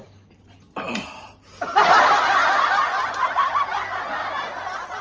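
Loud, breathy snickering laughter close to the microphone. It begins about two seconds in and fades out over about three seconds, after a short sharp breath about a second in.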